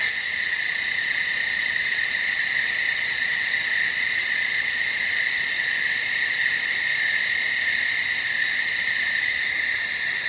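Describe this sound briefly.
Night ambience: a dense chorus of calling animals, a steady high-pitched drone that never breaks.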